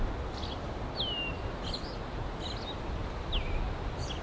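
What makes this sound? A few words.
birds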